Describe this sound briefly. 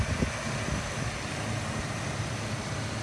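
2002 Chevrolet S-10's 4.3-litre Vortec V6 idling steadily.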